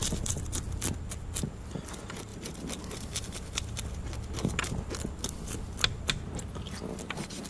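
A metal spoon scraping the scales off a pinfish (sailor's choice): a quick, irregular run of rasping scrapes. The fish's scales are tough and come off hard.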